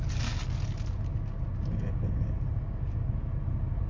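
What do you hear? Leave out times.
Steady low rumble of a car, heard inside the cabin.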